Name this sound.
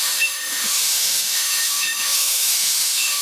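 steam locomotive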